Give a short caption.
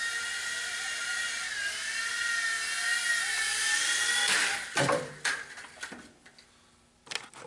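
WL-Toys V911 micro RC helicopter in flight: a steady high-pitched motor and rotor whine that dips and rises slightly in pitch.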